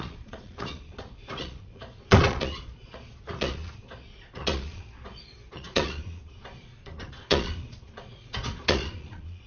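Hydraulic floor jack being pumped by its long steel handle, a metallic clunk with each stroke about every second to second and a half, as it lifts a pickup truck.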